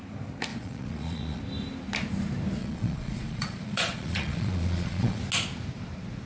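Rolling pin rolling out paratha dough on a round board: a steady low rumble with about six sharp clicks scattered through it.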